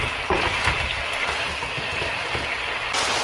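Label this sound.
sizzling sauce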